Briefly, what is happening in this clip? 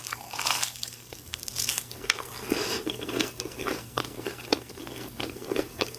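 Close-miked eating: crunchy bites into a crispy breaded fried strip.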